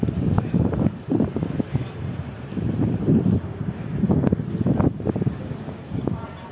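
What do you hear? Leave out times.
Wind buffeting the microphone: a loud, gusty, low rumble that rises and falls unevenly throughout.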